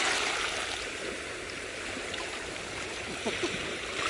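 Sea waves washing: a steady rushing that swells at the start and again near the end.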